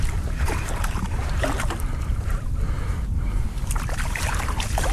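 Wind rumbling steadily on an action camera's microphone, with scattered small knocks and clicks.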